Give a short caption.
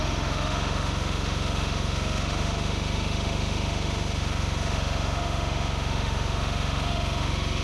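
Small diesel engine running steadily, driving a generator.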